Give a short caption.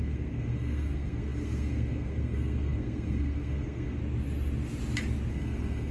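JLG 1250AJP boom lift's engine and hydraulic pump running steadily with a low drone while the boom valves go through their automatic calibration.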